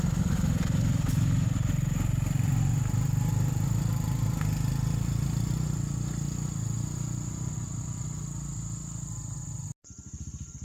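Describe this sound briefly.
Motorbike engine running under way, a steady low drone.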